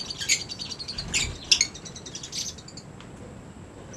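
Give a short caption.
Lovebirds chirping: sharp, high chirps scattered throughout.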